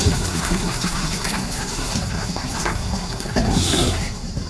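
Liquid sounds from paneer-mushroom gravy in a steel kadhai on the stove, just thinned with a little water, with a steady low hum underneath. About three and a half seconds in, a wooden spatula starts stirring through it with a brief scraping swish.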